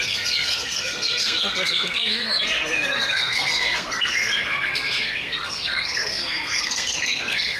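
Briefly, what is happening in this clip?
A dense chorus of caged songbirds, white-rumped shamas among them, singing loudly and over one another without a break: many overlapping trills, whistles and harsh calls at a songbird contest.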